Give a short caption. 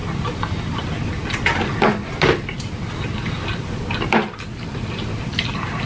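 Close-up eating sounds of pizza being chewed, with small wet mouth clicks and a few sharper clicks and taps.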